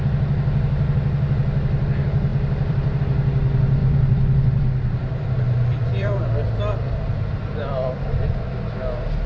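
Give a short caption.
Heavy rotator wrecker's diesel engine droning steadily in the cab while pulling a coach bus in tow.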